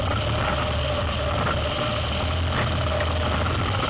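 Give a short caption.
Yamaha Big Bear 400 ATV's single-cylinder four-stroke engine running steadily at low speed as the quad wades through a rocky stream, with water churning around it.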